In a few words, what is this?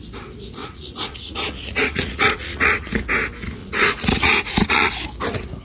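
dog panting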